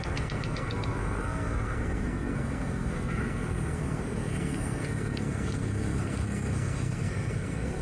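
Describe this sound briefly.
Steady road traffic rumble on a bridge over a flooded river.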